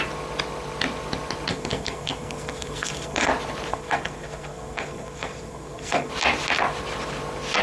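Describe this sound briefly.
Long fingernails tapping and scratching on tarot cards, with the cards being handled.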